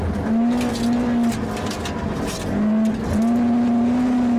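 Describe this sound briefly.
Toyota Corolla 1600 GT rally car heard from inside the cabin.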